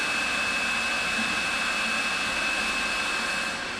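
Startrite H325 horizontal mitering band saw running idle, not cutting: its 1.5 kW three-phase motor and gearbox driving the blade at the low end of its speed range. A steady mechanical hum with a thin, constant high whine on top.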